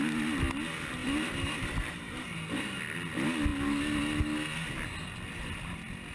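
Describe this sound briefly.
KTM motocross bike's engine ridden hard, its pitch rising and falling with the throttle and dropping back briefly a few times, over a steady rush of wind noise.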